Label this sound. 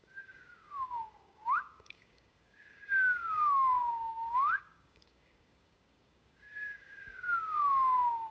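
whistling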